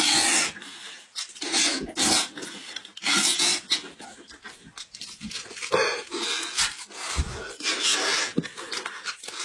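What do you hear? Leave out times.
Close-up mukbang eating sounds: a man chewing and smacking on goat-head meat, with heavy panting breaths in irregular bursts between mouthfuls and a few sharp wet clicks.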